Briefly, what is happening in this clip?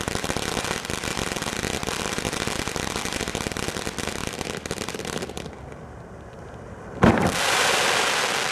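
Bright Star firework fountain spraying sparks.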